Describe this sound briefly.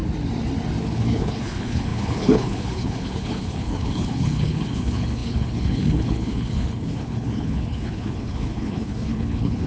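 Jet ski engines whining out on the river, their pitch rising and falling, over a steady low rumble.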